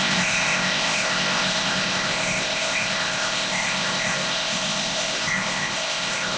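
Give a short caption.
Black+Decker cordless tool with a small round cutting wheel running steadily as it cuts aluminum framing, a continuous motor whine with grinding noise.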